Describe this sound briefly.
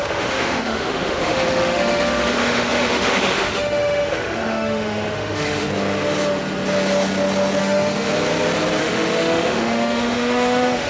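Spec E30 BMW race car's straight-six engine heard from inside the cockpit at racing speed, its note climbing through the revs and dropping at gear changes several times, with road and wind noise underneath.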